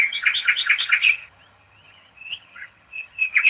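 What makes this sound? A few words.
bird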